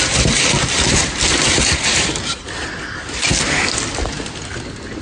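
Handling noises as boards and a cardboard shoebox are moved: scattered light knocks and rustling, with one sharp knock about three seconds in.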